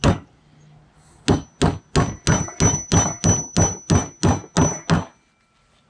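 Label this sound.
hammer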